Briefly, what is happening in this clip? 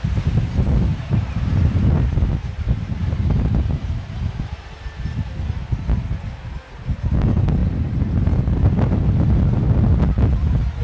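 Wind buffeting the microphone, a low rumble that swells and dips, over water splashing and churning in an orca show pool.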